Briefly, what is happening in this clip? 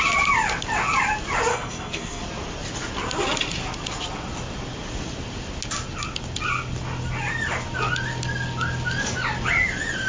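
Young Yorkiepoo puppies whimpering with high, wavering squeaks in two spells.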